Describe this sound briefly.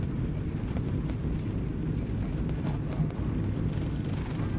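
Cabin noise inside a McDonnell Douglas MD-82 during its takeoff roll: the rear-mounted Pratt & Whitney JT8D turbofans at takeoff power and the rushing of the airframe make a loud, steady, deep noise.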